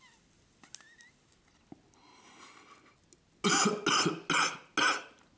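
A man coughing loudly four times in quick succession, the coughing brought on by inhaling the smoke of a hand-rolled cigarette of homegrown tobacco.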